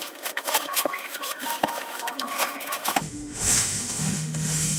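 Plastic wrapping crinkling and crackling as it is pulled off a projector, a quick run of small crackles; about three seconds in it changes abruptly to softer rustling over a low hum.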